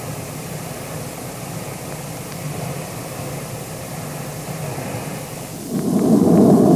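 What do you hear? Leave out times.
Jet engines of a Tupolev Tu-144 supersonic airliner at takeoff power.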